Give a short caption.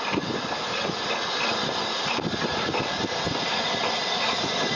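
LMS Stanier 8F 2-8-0 steam locomotive running light engine and passing close beneath.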